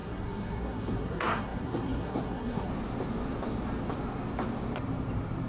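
A few sharp knocks of a broad knife chopping through dough onto a floured worktable, the loudest about one and a half seconds in, over a steady low hum.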